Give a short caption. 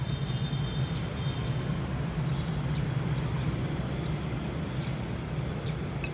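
Steady street traffic noise: a continuous low hum of engines.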